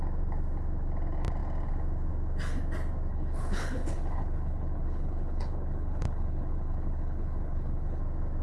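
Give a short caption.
Steady low rumble of a bus heard from inside the passenger saloon as it drives.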